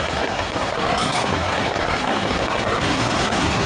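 Steady rain pattering on surfaces, a constant hiss full of small drop ticks, getting a little louder and brighter about three seconds in.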